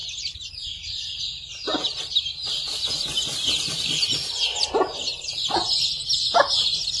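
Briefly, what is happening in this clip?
A brood of chicks peeping continuously, high and dense.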